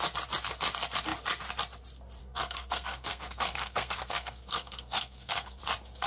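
Hand-twisted grinder cracking Himalayan salt, a rapid run of sharp crunching clicks, about four a second, with a brief pause about two and a half seconds in.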